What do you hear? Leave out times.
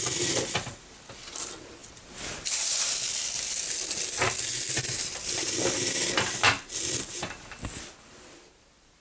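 Dry, crumbly guelder-rose flowers rustling and crackling as they are scooped by hand off parchment-lined baking trays into a glass jar and pressed down, in several bouts with short pauses between.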